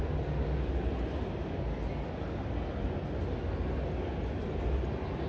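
Steady low rumble and dense background noise of a large exhibition hall, with no single sound standing out.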